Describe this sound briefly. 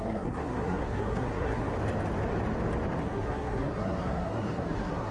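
Riders on the Kingda Ka steel coaster yell briefly as the train goes over the top.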